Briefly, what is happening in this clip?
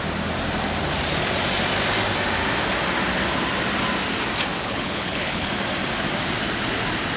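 Steady road traffic noise from vans, cars and buses driving past close by on a busy city street.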